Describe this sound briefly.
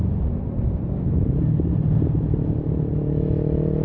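Kawasaki Ninja 300's parallel-twin engine running under way, its pitch rising and falling as the rider accelerates and eases off, over a low rumble of wind and road noise.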